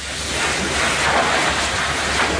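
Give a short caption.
High-pressure water jet from a pressure washer wand blasting dried concrete and mud off the steel rear end and discharge chute of a concrete mixer truck: a steady rush of spray spattering on metal.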